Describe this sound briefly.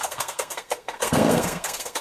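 Two-stroke chainsaw engine cranked by its pull-cord recoil starter, three hard pulls each turning the engine over in a rattling whirr that dies away, without the engine catching: a hard-starting saw. Light clicks and knocks come before the first pull.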